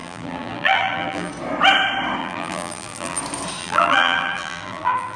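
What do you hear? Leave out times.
Taiwan dogs barking and yipping in play.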